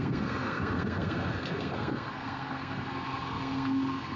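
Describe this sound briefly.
JCB backhoe loader's diesel engine running under load while the backhoe digs, with scattered knocks and scrapes of the steel bucket in stony soil.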